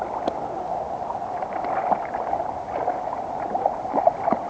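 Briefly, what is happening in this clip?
Shallow river running steadily over stones, with small scattered splashes as a hooked brown trout thrashes at the surface and is drawn into a landing net.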